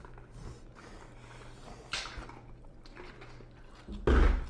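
A woman eating chow mein close to the microphone: soft mouth sounds, a brief slurp about two seconds in, and a louder, sudden slurp of noodles just after four seconds.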